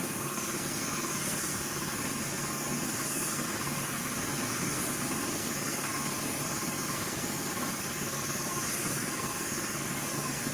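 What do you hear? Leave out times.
A steady motor hum under the hiss of a compressed-air spray gun spray-chroming a steel wheel rim.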